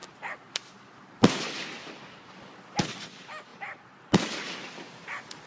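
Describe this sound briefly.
Big Honkin' Star 15-shot consumer fireworks cake firing.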